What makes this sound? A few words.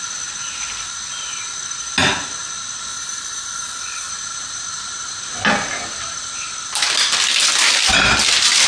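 frying pan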